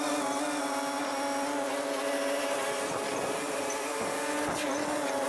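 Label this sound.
truck engine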